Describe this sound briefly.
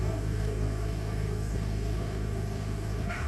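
Viking 195T turbocharged four-cylinder aircraft engine idling steadily with the throttle closed, just after starting.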